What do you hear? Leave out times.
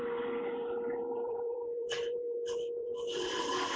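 Wood lathe motor spinning up.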